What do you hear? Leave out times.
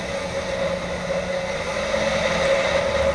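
Snowmobile engine running under way, with a steady engine drone and wind rush.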